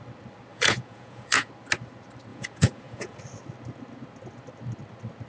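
Irregular, sharp clicks and taps of a computer keyboard and mouse, a dozen or so, uneven in strength, the loudest about a second in.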